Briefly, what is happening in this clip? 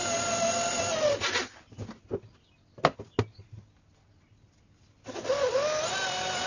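Electric drill boring holes through hardwood.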